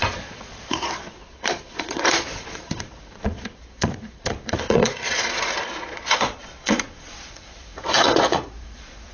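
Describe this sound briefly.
Portable wind-up gramophone being handled: scattered clicks, knocks and rubs as its case is unlatched and opened and the winding crank fitted, with two louder rustling scrapes along the way.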